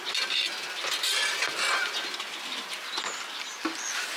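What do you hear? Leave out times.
Irregular clicks, taps and scrapes of hand food preparation, with a fork clinking against a steel bowl of butter. Faint bird chirps sit behind them.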